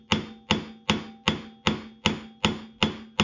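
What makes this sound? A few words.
hammer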